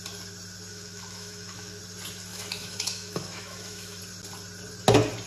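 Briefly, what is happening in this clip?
Kitchen tap running into a stainless-steel sink as dishes are washed by hand.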